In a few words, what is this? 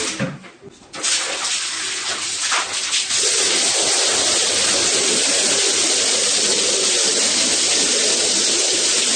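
water spray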